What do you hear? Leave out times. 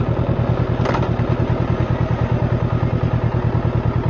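Honda CB500F's parallel-twin engine on its stock exhaust, heard from on board while riding at a steady pace.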